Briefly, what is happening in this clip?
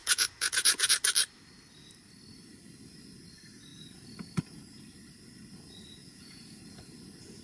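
Two quarters clicked together rapidly in hand, used as a squirrel call to imitate a squirrel's barking chatter, in three quick runs with short pauses between.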